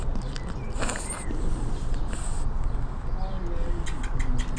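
Pug puppy snuffling and rustling about in lawn grass, with a quick run of small clicks about three and a half seconds in.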